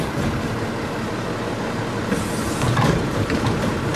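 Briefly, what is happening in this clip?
Front-loading garbage truck working: its engine revs down, later revs up and falls back again.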